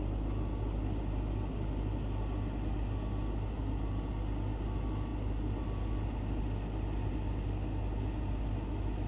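Steady diesel engine noise from a Banglamark MS-1200 combine harvester and the tractor standing beside it, the harvester's engine running at high revs. A faint short beep repeats several times through the first half.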